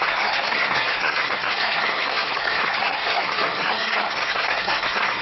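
Crowd applauding steadily: dense, continuous clapping.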